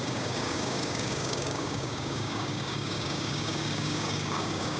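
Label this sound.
quad bike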